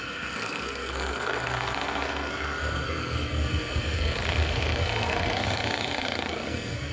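Electric hand mixer running steadily, its beaters churning thick cake batter in a stainless steel bowl.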